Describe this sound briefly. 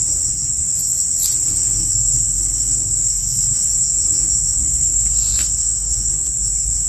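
Steady high-pitched drone of an insect chorus, holding one unchanging pitch throughout, with a few faint clicks.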